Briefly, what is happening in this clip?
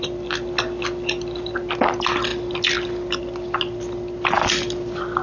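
Close-up chewing and biting of butter masala dosa: wet mouth clicks and smacks.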